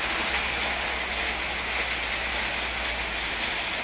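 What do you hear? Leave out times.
Fairly heavy rain falling steadily, a dense even hiss.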